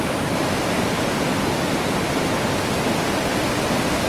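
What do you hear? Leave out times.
Steady roar of ocean surf, waves breaking over a reef with whitewater washing toward the shore.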